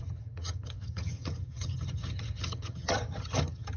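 Scissors cutting open a paper envelope: a run of short snips and paper rustles, with one louder snip about three seconds in.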